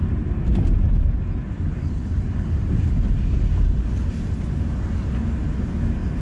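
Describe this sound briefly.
Car driving along a road.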